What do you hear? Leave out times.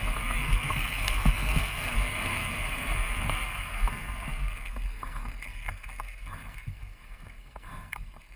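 Downhill mountain bike ridden fast over a rough dirt trail, heard from a helmet camera: wind buffets the microphone, the tyres rush over dirt and the bike rattles, with sharp knocks from bumps.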